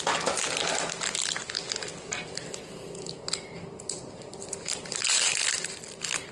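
Foil Pokémon booster pack wrapper crinkling and tearing as it is pulled open by hand, in irregular crackles with a louder burst of crinkling about four and a half seconds in.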